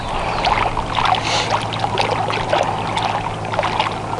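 Small ripples lapping and trickling at the edge of shallow water, with scattered light splashes and ticks. A faint steady low hum runs underneath.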